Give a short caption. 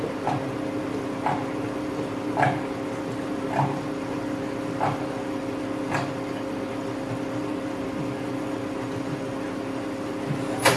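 Kitchen utensils knocking and clinking over a steady hum while cornflour and water are mixed and added to the soup: a few sharp knocks.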